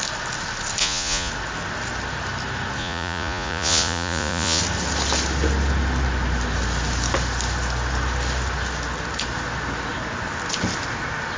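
A motor vehicle passes by: a low rumble that swells and then fades away. Scattered sharp clicks and rustles come from ginger stalks being handled close by.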